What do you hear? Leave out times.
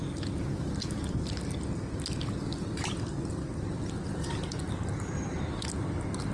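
Steady low outdoor background rumble with scattered sharp clicks and ticks.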